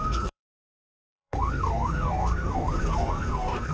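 Fire engine's siren heard from inside the cab over a steady engine rumble: a slow rising wail that cuts off about half a second in, a second of silence, then a fast up-and-down yelp of about two sweeps a second, switching to a slow falling wail near the end.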